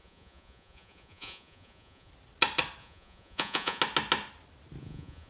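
Small metal lock pins and springs from a gutted Assa Twin V-10 cylinder dropping onto a metal pin tray. First a single click, then two sharp clicks, then a quick run of about eight clicks, followed by a soft low rub near the end.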